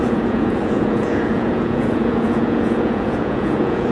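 Steady, even background hum with a constant low drone tone, like a running fan or similar machine, and no sudden events.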